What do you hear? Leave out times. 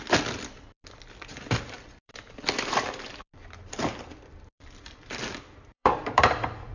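Groceries, drink cans and fruit being set down and slid into woven and clear plastic fridge storage bins.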